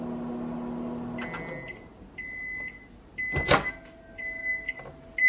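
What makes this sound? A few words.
microwave oven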